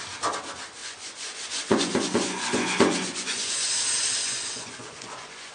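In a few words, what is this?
rag rubbing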